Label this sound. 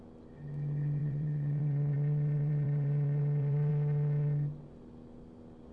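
drone note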